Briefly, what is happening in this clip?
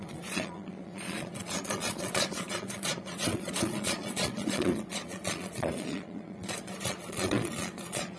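Peeled cucumber being grated on a hand-held metal grater: a long run of quick, repeated rasping strokes, with a few sharper knocks among them.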